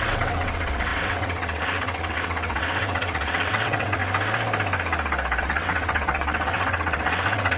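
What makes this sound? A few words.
tractor engine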